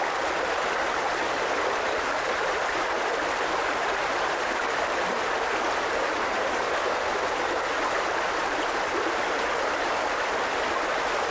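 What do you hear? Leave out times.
Creek water flowing in a steady, even rush.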